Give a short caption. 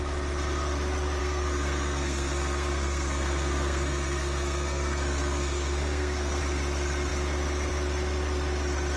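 John Deere 1025R compact tractor's three-cylinder diesel engine running loud and steady at an even speed.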